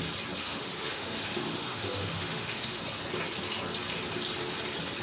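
Water pouring steadily out of an electric geyser's drain opening as the tank drains.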